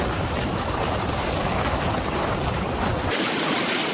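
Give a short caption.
Loud steady rushing of wind and road noise from a car driving along a highway.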